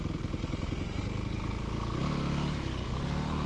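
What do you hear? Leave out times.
Yamaha WR250F dirt bike's single-cylinder four-stroke engine running under way.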